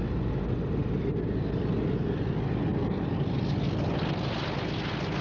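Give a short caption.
Class 33 diesel locomotive propelling a rake of TC coaches towards and past the listener: a steady engine drone that grows gradually louder.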